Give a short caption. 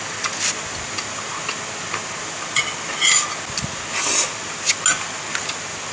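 Spoon and wooden chopsticks clicking and scraping against a plate of rice and boiled chicken, with eating and chewing sounds; scattered separate clicks.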